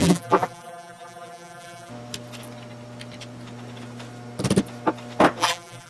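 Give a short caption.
Metal parts of a partly dismantled Umarex Colt SAA CO2 revolver clicking and clinking as they are handled.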